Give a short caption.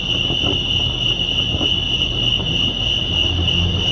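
Crickets chirping in a steady, high-pitched trill that runs on without a break.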